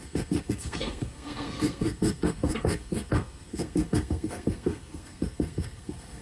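Pencil scratching on drawing paper in many quick, short strokes, faint, busiest in the middle.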